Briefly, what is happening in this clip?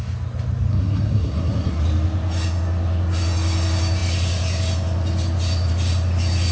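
Sri Lanka Railways Class S13 diesel multiple unit passing close by.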